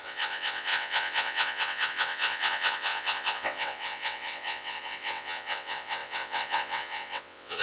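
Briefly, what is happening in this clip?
Kitchen knife cutting a garlic clove on a wooden cutting board.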